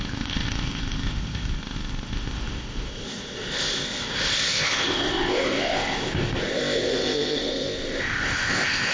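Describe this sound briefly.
Enduro dirt bike engines revving up and down as bikes pass one after another, the pitch rising and falling with the throttle and fading briefly before the next bike comes through. A few sharp clicks are heard.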